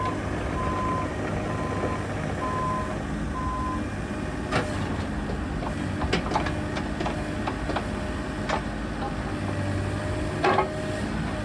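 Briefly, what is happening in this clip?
Bobcat E50 mini excavator's 48 hp diesel engine running under hydraulic load as the boom and bucket work.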